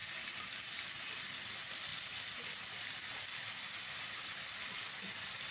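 Chicken breast frying in hot oil in a frying pan: a steady, even sizzle.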